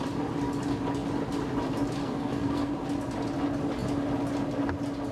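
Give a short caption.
Antique flat-belt, line-shaft-driven lathe running and taking a single-point threading pass at 10 threads per inch on a steam engine's valve rod with a high-speed steel tool. A steady machine hum with one constant tone and faint fine ticking throughout.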